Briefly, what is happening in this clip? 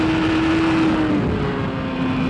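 BMW S1000RR inline-four superbike engine at racing speed, its revs climbing and falling several times through the gears.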